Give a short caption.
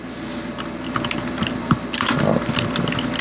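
Typing on a computer keyboard.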